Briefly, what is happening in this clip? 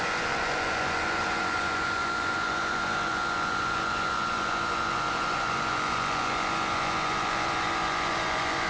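Dust extractor running with a steady rushing hiss.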